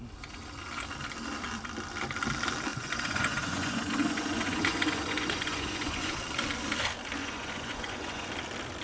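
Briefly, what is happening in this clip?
A Hornby Silver Seal model of Oliver Cromwell running along the track: a steady whir from its tender-driven motor, with the wheels rattling on the rails.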